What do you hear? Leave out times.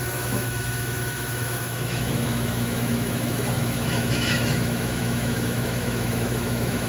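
Steady machine hum with scattered metal clanks as wire grates and fry-basket holders are set into emptied stainless-steel deep fryers.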